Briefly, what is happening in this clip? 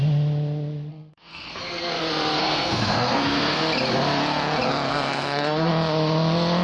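Turbocharged World Rally Car engines driven hard through wet tarmac bends, the first a Ford Escort WRC. The engine note rises and falls as the drivers lift and accelerate.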